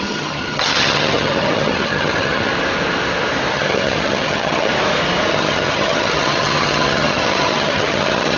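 Four oxy-fuel cutting torches on a gantry CNC flame cutting machine. A single sharp pop about half a second in as the torches light, then a steady loud hiss of the flames cutting steel plate.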